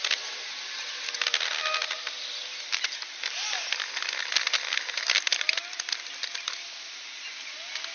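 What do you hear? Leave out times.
Outdoor ambient sound played back fast, a steady hiss broken by many sharp clicks and short chirping glides in pitch.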